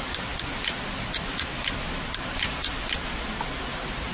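Computer mouse clicking: about a dozen short, sharp clicks in quick runs about a quarter second apart, with a pause of about a second before one more click near the end.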